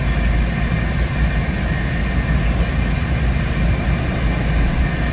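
Steady low rumble of outdoor background noise, with no distinct event standing out.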